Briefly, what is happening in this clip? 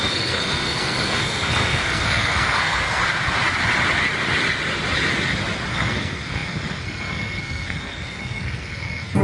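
Jet airliner's engines running with a steady high whine over a broad rushing noise.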